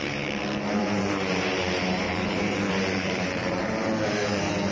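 Tuned 130cc automatic scooter racing engines running at high revs as the bikes race past, their pitch rising and falling through the corner.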